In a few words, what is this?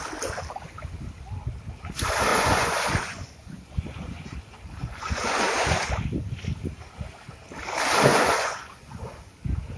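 ocean waves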